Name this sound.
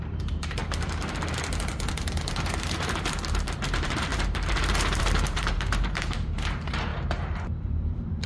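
plastic film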